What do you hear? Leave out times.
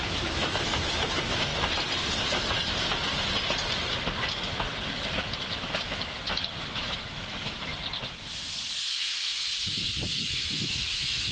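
Victorian Railways J class 2-8-0 steam locomotive J541 running past with a train of goods wagons, a broad steady rumble.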